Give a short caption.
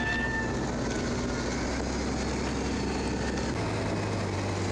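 Steady, loud wind and rolling noise of a mountain bike ridden over a gravel dirt road, over the low drone of road-construction machinery engines.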